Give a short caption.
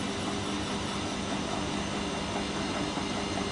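Bosch Maxx 5 washing machine accelerating into a spin.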